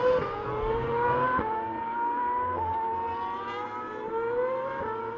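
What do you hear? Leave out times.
Formula 1 2.4-litre V8 engines screaming under hard acceleration.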